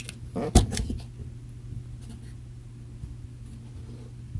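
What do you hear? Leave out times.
Light knocks and scrapes of a small wooden model wall, popsicle sticks faced with paper, being handled and turned over. The knocks come in two clusters.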